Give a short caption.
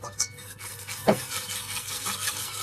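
Wire whisk beating béchamel sauce in a stainless steel pot as warm milk is poured in.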